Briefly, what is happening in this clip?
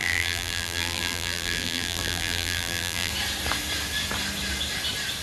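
Outdoor forest ambience.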